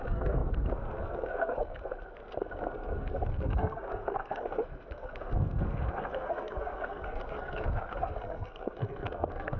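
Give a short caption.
Underwater sound picked up by a GoPro camera in its waterproof housing: a muffled, churning rumble of moving water with gurgling and small crackles, swelling and easing as the camera moves through the water.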